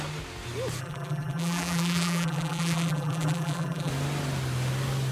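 Toyota Land Cruiser 80 series engine working hard under load as the truck pulls slowly through thick, soft sand. Its revs rise about one and a half seconds in and then hold steady.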